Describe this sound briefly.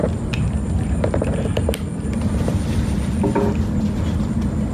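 A cat crunching dry kibble.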